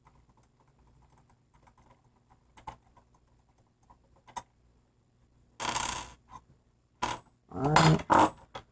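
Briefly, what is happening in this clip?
Scattered light clicks and clinks of small metal parts as the wire clamp is worked off a 50-amp receptacle by hand.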